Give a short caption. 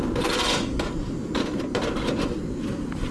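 Metal clicks and clinks from a Bemco backpacking oven's door and racks as pizzas are loaded.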